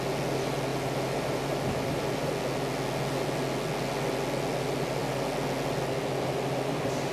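Steady room noise: a constant even whoosh with a low hum underneath, unchanging throughout.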